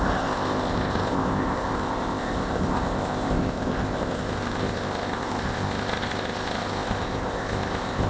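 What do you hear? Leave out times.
Helicopter hovering low overhead, its rotor and engine running loud and steady.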